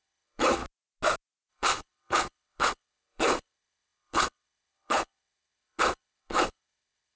Sound effects > Objects / House appliances
SWSH-Blue Snowball Microphone, CU Swishes, Simulated Using Nails On Plastic Tray 03 Nicholas Judy TDC
Swishes. Simulated using fingernails scratching a plastic tray.
Blue-brand, swish